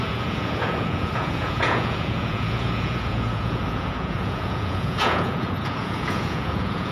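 Construction-site machinery noise: a steady low drone under a broad rumble, with two short louder bursts, one about one and a half seconds in and one about five seconds in.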